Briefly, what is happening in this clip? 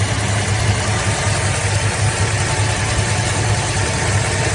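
Jeep's 5.7-litre HEMI V8 idling steadily, heard close up under the open hood as an even low hum. The oil has been dosed with ProLube additive to see whether the idle runs smoother.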